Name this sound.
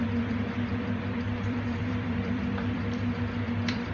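kitchen machinery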